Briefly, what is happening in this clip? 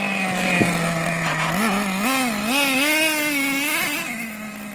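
Team Associated MGT 3.0 radio-controlled monster truck's small nitro engine revving up and down over and over as the truck is driven around, its high whine rising and falling in pitch.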